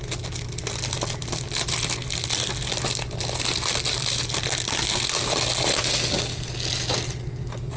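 Clear plastic shrink-wrap being peeled and torn off a Blu-ray case: a dense crinkling and crackling, loudest in the middle and dying away near the end.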